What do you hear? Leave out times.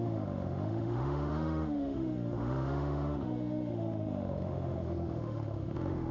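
Honda CRF150F's single-cylinder four-stroke engine, its exhaust baffle removed, being ridden hard: the revs rise and fall over and over with throttle and gear changes.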